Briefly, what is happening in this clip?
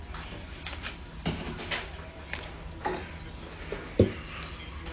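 Scattered light clicks and rustles of trading cards and plastic card holders being handled.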